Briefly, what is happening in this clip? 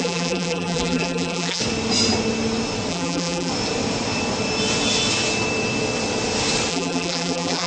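Plastic injection moulding machine running with a steady hum.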